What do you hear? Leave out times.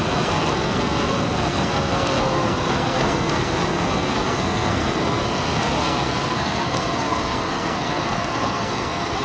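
Motorcycle engine accelerating through the gears.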